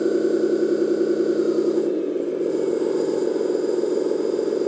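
Simulated truck engine sound from the RC hydraulic crane dump truck's sound unit, running steadily over the whir of its hydraulic pump while the crane is worked. The tone drops and changes character about two seconds in.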